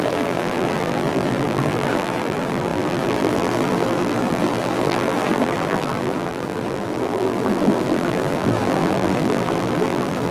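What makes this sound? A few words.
waves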